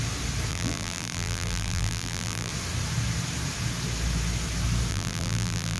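Thinly cut beetroot frying in oil in a non-stick pan: a steady, even sizzle, with a small tap just after the start.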